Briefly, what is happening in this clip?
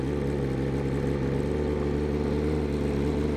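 2023 BMW S1000RR's inline-four running on a cold start through a Racefit Growler X titanium end can, idling steadily.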